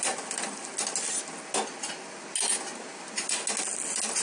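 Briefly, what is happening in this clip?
Metal kitchen utensils clinking and knocking against cookware in irregular, scattered taps, over a steady faint background hiss.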